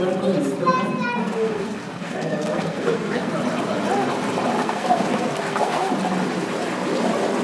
lyon - biennale d'art contemporain, redlake
13 September 2011, 17:27